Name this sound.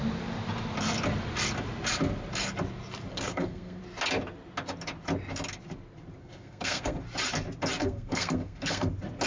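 ratchet wrench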